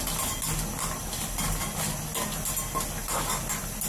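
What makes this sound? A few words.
spatula on wok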